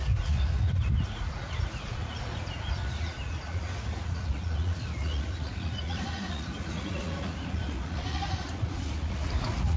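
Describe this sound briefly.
Goat bleating faintly a few times.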